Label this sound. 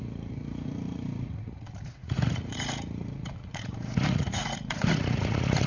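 brush cutter engine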